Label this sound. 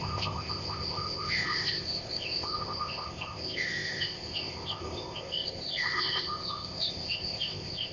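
squirrel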